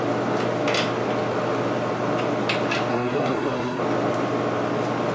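Steady whirring background noise, like a fan running, with a few light metal clicks about a second and two and a half seconds in, as a screwdriver works the chainsaw's chain tensioner screw.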